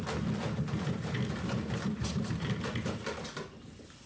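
A One Fast Cat exercise wheel rumbling as it spins under a running kitten, with a rapid irregular knocking. The rumble slows and dies away about three and a half seconds in as the wheel comes to a stop.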